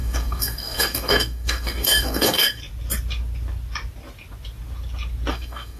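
A metal fork clinking against a ceramic salad bowl: a cluster of sharp clinks from about a half to two and a half seconds in, then a few quieter taps near the end, with soft chewing between.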